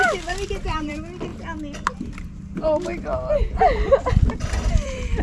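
Women's voices exclaiming and laughing without clear words while a bass is being landed, over a faint steady hum. A low rumble comes in about four seconds in.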